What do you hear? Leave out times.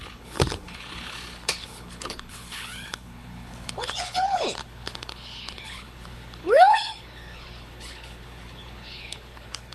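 A domestic cat meowing several times in drawn-out calls.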